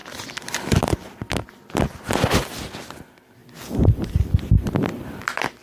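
Handling noise from a smartphone being fumbled with close to the microphone: irregular clicks, taps and rustles, with a cluster of low thumps about three and a half to four and a half seconds in and a few sharp clicks near the end.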